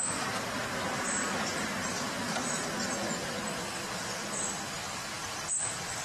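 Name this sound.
outdoor ambience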